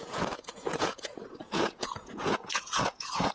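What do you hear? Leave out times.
A chunk of ice being bitten and chewed close to a clip-on microphone: dense, rapid crunching and crackling bite after bite.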